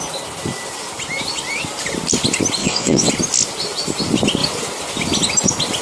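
European goldfinch of the Balkan race (Carduelis carduelis balcanica) twittering in short, rapid high chirps and trills, with a few soft low thumps about three and four and a half seconds in.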